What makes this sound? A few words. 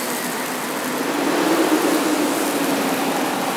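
ambient noise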